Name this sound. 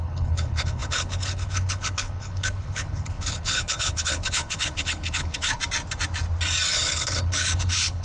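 spatula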